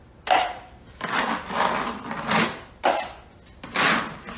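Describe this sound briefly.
12-inch steel taping knife scraping wet joint compound across a drywall ceiling patch in about six quick strokes, some starting with a sharp clack of the blade.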